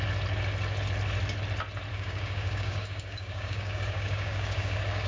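Steady low motor hum with an even hiss over it, and one faint click about two seconds in.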